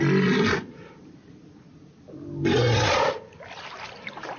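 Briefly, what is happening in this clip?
Walrus calling.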